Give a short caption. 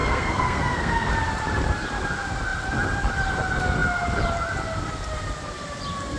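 A siren sounding continuously.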